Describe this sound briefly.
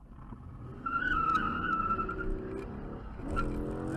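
Car engines accelerating hard, heard from inside a car's cabin. The revs climb and drop back with gear changes in two hard pulls.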